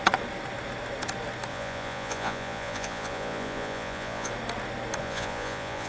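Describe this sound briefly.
Computer mouse clicks, scattered and irregular, several in quick pairs, over a steady background hum.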